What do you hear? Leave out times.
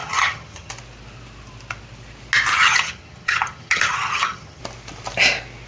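Plastic spoon scraping thick shaving cream out of a plastic measuring cup into a plastic bowl. It comes as short, separate scrapes with a few light clicks of spoon on cup.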